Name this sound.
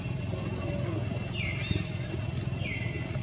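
monkey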